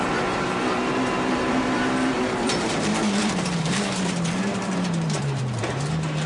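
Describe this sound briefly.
Nissan Almera GTi's SR20DE two-litre four-cylinder engine driven hard, heard onboard the rally car.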